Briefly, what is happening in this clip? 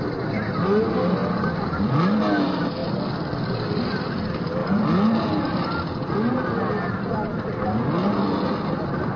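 Racing engines revving over and over, each rev a quick rise in pitch, over a constant background of voices.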